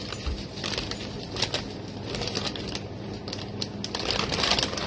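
Plastic zip-top bag crinkling and rustling as hands work at it to open it.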